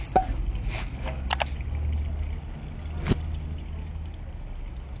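Soapy water swishing and splashing as a long-handled squeegee pushes it across a soaked wool rug, with about five sharp knocks, two of them close together, over a steady low rumble.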